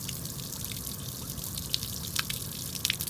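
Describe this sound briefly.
Water draining from a boat hull's drain hole in a thin stream and splashing onto wet pavement.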